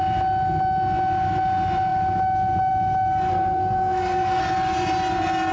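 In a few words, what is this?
level crossing alarm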